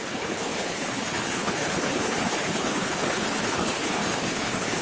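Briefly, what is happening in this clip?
A creek waterfall cascading over granite ledges and boulders: a loud, steady rush of falling water.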